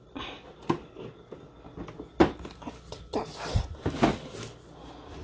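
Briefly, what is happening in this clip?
Scattered clicks, taps and knocks of hands handling and positioning a plastic one-cup coffee maker.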